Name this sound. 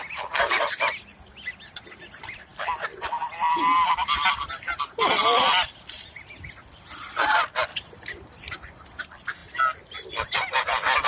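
goose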